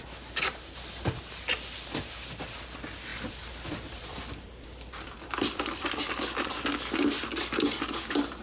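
A spray bottle spraying cleaner onto a glass-ceramic stovetop in a quick run of about a dozen squirts, roughly four a second, after a few scattered soft clicks. A single sharp knock near the end is the loudest sound.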